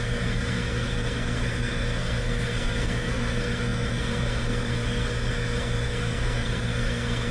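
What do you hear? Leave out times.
A steady, unchanging low hum with a faint higher tone above it, like a running machine or an electrical hum.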